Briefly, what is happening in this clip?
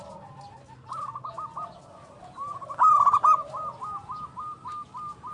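Local zebra doves (perkutut) cooing in overlapping, repeated phrases.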